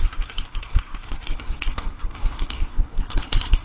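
Typing on a computer keyboard: a rapid, continuous run of keystroke clicks.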